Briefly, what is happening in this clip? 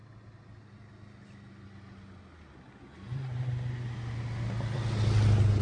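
Rally cars at speed on a tarmac stage.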